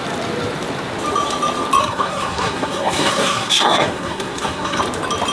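Pack mules in a pen, with one short, loud animal sound about three and a half seconds in, over faint, broken high tones.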